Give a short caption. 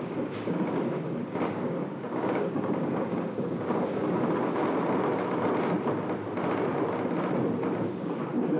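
Fukuoka City Subway 1000N series train running, heard inside the passenger car: steady rumble of wheels and running gear, with repeated sharp clacks of the wheels over rail joints.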